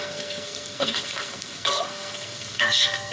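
Metal spatula scraping and clinking against a steel wok and a wire strainer while beef slices are scooped out of hot oil. About five ringing metal clinks over a steady sizzle of frying oil.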